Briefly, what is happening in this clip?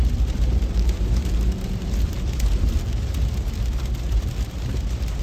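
Heavy rain hitting a car's windshield and roof, heard from inside the cabin over the steady low rumble of the car driving on a wet road.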